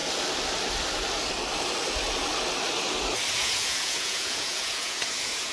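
Ingredients sizzling in hot oil in a wok, a loud steady hiss that shifts in tone about halfway through and cuts off suddenly at the end.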